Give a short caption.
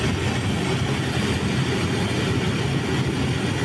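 Steady, unbroken drone of an aircraft's engine and airflow, heard from inside the cabin and recorded on a phone.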